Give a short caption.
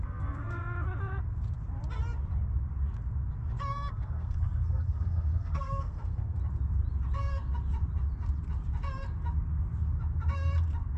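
Backyard hens clucking.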